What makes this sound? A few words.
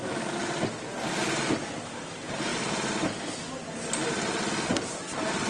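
sewing machine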